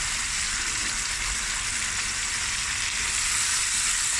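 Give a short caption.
Whole fish sizzling in hot butter and oil in a stainless steel pan, a steady hiss.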